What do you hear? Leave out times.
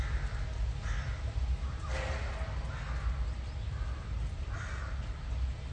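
A crow cawing repeatedly, about nine short calls at irregular intervals, over a steady low rumble.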